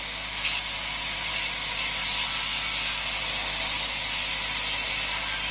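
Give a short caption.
Bavaria SL 130i mobile band sawmill running, its engine and band blade making a steady hiss over an even hum.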